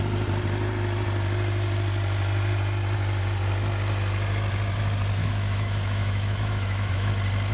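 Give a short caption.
2011 Suzuki GSX-R750 inline-four engine idling steadily through its stock exhaust.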